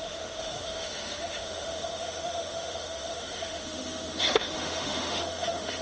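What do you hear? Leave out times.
Live steam model boat running on the water, heard from a camera mounted on its cab: a steady mechanical hum with a constant high tone over a wash of noise.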